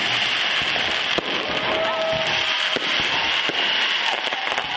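Aerial fireworks show: dense, continuous crackling from bursting shells, with several sharp bangs from shells breaking overhead.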